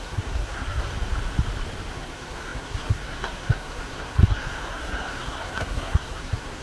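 Oars working the water as a rowing crew spins the boat: faint splashing and swishing around the hull, with scattered low knocks, the strongest about four and a half seconds in.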